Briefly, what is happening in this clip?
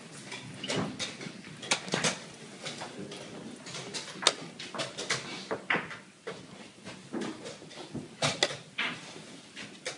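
Chess pieces knocking down on the board and chess clock buttons being slapped in the quick back-and-forth of a blitz game.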